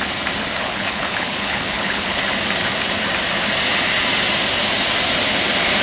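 Blue Angels F/A-18 Hornet jet engines running on the ramp before takeoff: a loud rushing noise with a high whine that slowly rises in pitch, growing louder about two and a half to three and a half seconds in.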